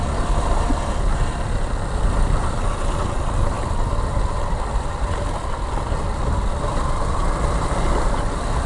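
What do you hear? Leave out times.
Yamaha XTZ 150's single-cylinder engine running steadily while the motorcycle is ridden, under a constant deep rumble.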